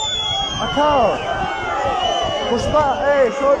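Crowd of spectators shouting and calling out over one another around an MMA ring, with one long high call near the start that slowly falls in pitch.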